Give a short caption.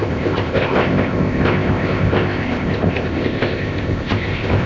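Rake of passenger coaches rolling past on a departing steam-hauled train, wheels clicking and knocking over the rail joints with a steady rumble.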